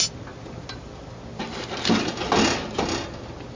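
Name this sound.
wood stove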